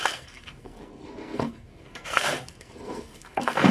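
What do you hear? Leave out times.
Steel shovel scraping into a heap of gravel mix and tipping it into plastic buckets: a run of irregular scrape-and-clatter strokes of stones on metal and plastic.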